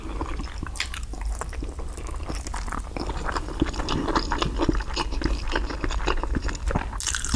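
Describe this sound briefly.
Close-miked chewing of soft roasted chicken and fettuccine Alfredo.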